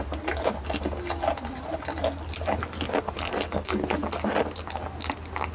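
A goat chewing ripe jackfruit bulbs close to the microphone: quick, irregular wet crunching and clicking of its jaws, over a steady low hum.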